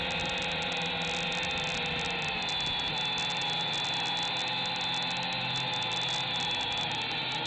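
Small quadcopter drone's electric motors and propellers running, heard close up through its own onboard camera: a loud, steady whine of several stacked tones that drift slightly in pitch as the drone manoeuvres.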